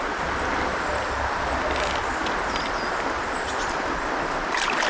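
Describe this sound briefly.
Steady rush of a fast-flowing river.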